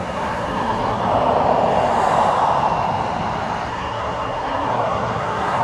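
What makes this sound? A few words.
jet engine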